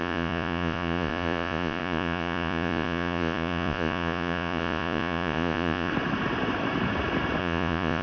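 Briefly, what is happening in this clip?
Helicopter engine and rotor running steadily, heard from on board.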